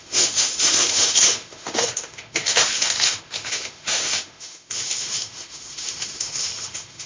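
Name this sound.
simmering curry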